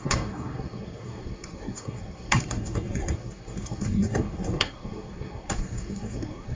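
Typing on a computer keyboard: slow, uneven keystrokes, with a few key strikes clearly louder than the rest.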